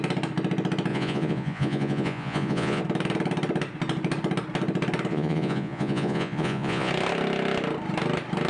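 150cc go kart's single-cylinder four-stroke engine running just after being started, driving a freshly fitted CVT drive belt. It idles with a fast, even beat at first, then runs less evenly from about one and a half seconds in, and gets louder and rougher near the end.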